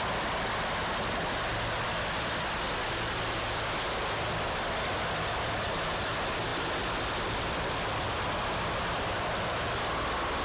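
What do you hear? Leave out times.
Several Bell UH-1 Huey military helicopters lifting off and flying low overhead, their rotor and engine noise loud and steady throughout.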